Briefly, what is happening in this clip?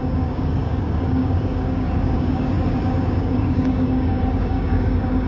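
Twin EMD WDG-4 diesel locomotives.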